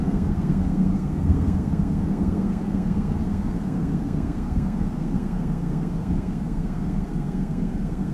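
Steady low rumble with a faint hiss over it and no distinct sounds standing out.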